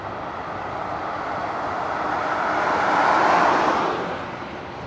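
A vehicle passing by: a rushing noise builds to a peak about three and a half seconds in, then fades away.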